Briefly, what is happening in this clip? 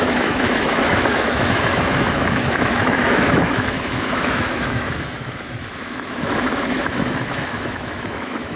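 Mountain bike rolling fast over a rocky dirt trail: tyres crunching on gravel, with frequent clicks and rattles from the bike over bumps and wind rushing over the microphone.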